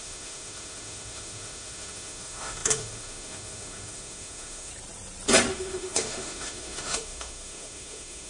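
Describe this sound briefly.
Mysore bondas sizzling steadily as they deep-fry in hot oil. A metal slotted spatula knocks and scrapes against the frying pan several times as the bondas are turned and lifted out.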